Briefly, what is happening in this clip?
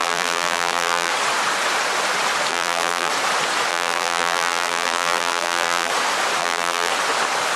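Shallow rocky creek rushing over stones, a steady rush of water.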